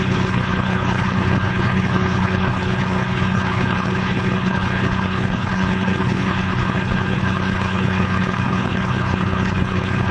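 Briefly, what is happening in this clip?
Ultralight floatplane's engine and pusher propeller running steadily in level flight, holding one unchanging pitch.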